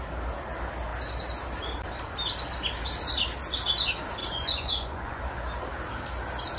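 A songbird singing high, rapid, chattering phrases: a short one about half a second in, a longer run in the middle, and a short one near the end, over a faint steady background hiss.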